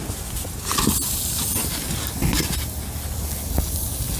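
Handling sounds as a foam meat tray is tipped over a wire camp grill: one sharp click about a second in, then a couple of faint taps, over a low rumble.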